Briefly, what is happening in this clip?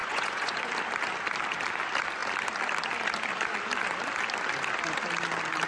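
Theatre audience applauding steadily, many hands clapping at once.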